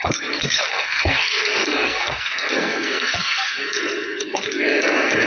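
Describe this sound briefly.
Footsteps on a dirt trail and tall grass rustling against walkers pushing through it, with scattered light clicks and crackles.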